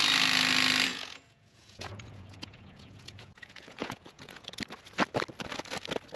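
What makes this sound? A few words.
impact wrench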